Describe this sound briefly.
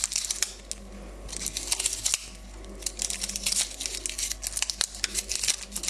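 Baking paper crinkling and rustling in the hands as a paper-wrapped roll is twisted, tied with a thin cord and rolled on the countertop, in many short irregular rustles.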